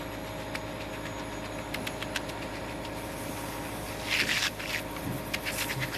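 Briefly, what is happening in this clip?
An engine runs steadily in the background with a constant hum. Scattered sharp clicks and scrapes sound over it.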